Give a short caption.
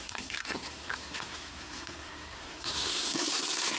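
A red butterfly firecracker.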